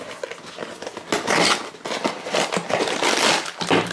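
A foil blind bag crinkling as it is handled and squeezed in the hand, in irregular crackles that start about a second in.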